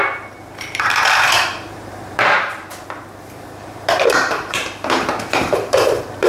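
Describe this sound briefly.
600 W Bosch ErgoMixx MSM66150 hand blender motor running in a pot of soup.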